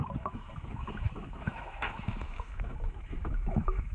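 Underwater sound picked up by a camera in its waterproof housing: a muffled water rush with irregular knocks and clicks as hands handle objects on the lake bed.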